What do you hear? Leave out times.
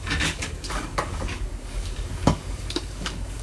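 Salt being sprinkled over blood cockles in a stainless steel bowl, to purge them of sand: scattered small clicks and knocks.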